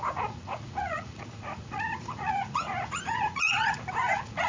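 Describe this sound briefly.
Boston terrier puppies, a young litter, squeaking and whimpering almost without pause as they crawl over and wrestle with each other.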